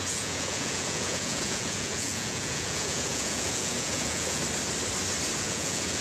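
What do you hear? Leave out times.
Freight train cars rolling past close by: a steady rumble with the clatter of wheels on the rails, as tank cars give way to intermodal cars loaded with containers and trailers.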